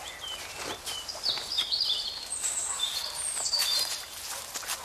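Several woodland birds chirping and warbling, with scattered crackles and rustles of dry leaf litter and twigs underfoot.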